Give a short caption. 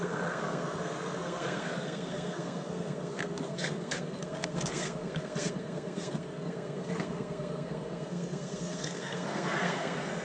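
Great Stuff Big Gap Filler expanding spray foam hissing from its can in short spurts as it is run into the gaps around a foam-board vent cover.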